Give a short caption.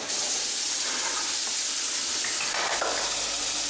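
Tap water running into a washbasin while hands are washed: a steady hiss.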